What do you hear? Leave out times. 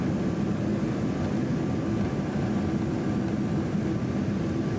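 Steady cabin noise inside a Boeing 777-300ER, heard over the wing during the descent: an even rush of air with the hum of its GE90 engines and a few steady thin whining tones. It gradually eases a little.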